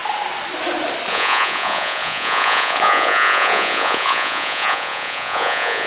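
Paracord and a nylon puffy jacket rustling as the cord is knotted around a tree trunk and coiled by hand, in short scattered rustles, with faint voices in the background.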